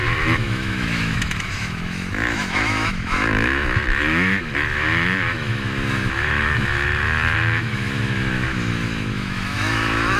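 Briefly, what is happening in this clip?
Motocross dirt bike engines revving up and down, the pitch sweeping repeatedly as they accelerate and ease off, often overlapping.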